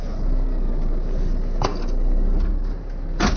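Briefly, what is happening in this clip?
Heavy truck's diesel engine running steadily.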